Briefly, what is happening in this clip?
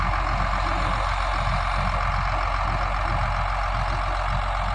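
Steady heavy diesel engine noise of trucks and earthmoving machinery at work.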